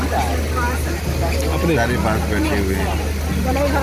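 People talking nearby and in the background over a steady low hum.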